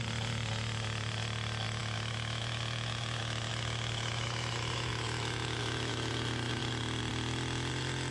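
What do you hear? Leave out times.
Small gas-engine rototiller running at high speed as its tines work hard, dry lawn.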